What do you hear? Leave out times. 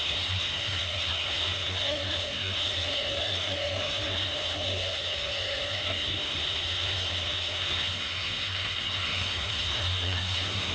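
Steady rushing of airflow over a camera mounted on the tail of a PIK-20 sailplane in gliding flight: a high hiss over a low rumble.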